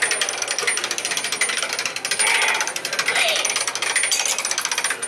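Hand-cranked pressed-penny machine being turned. Its gears and ratchet clatter in a fast, steady run of clicks as the penny is rolled flat and embossed, stopping shortly before the end.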